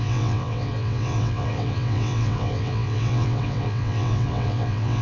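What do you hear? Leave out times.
Hobart #12 meat grinder running empty on a Hobart mixer.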